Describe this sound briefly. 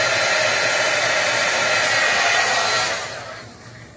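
Pen-type heat gun blowing hot air steadily onto a circuit-board chip.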